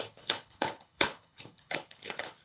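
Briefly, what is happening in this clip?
A deck of tarot cards shuffled by hand.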